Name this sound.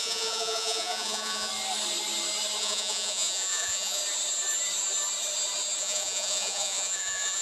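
angle grinder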